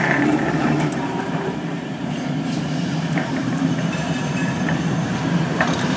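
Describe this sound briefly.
Sheffield Corporation Tramways No. 74, a double-deck electric tram, running along the rails: a steady hum and rumble from its motors and wheels, with scattered clicks and a faint high whine.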